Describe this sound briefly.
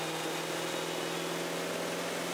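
Motorboat engine running steadily at speed while towing inflatable tubes, over the rush of water from its wake.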